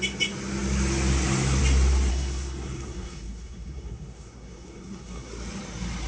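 Motor vehicle engine rumble, swelling about half a second in, easing, then swelling again near the end, like vehicles passing close by.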